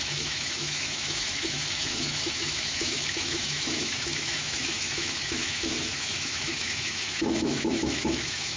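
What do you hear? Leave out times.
Chopped garlic sizzling in hot oil in a non-stick pan with a steady hiss, stirred with a silicone spatula.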